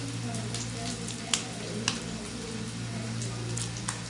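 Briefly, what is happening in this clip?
Oil frying in a pan, with a light sizzle and irregular sharp crackling pops, over a steady low hum.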